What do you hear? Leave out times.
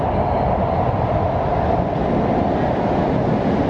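CAF AS-2014 metro train running into an underground station and slowing along the platform.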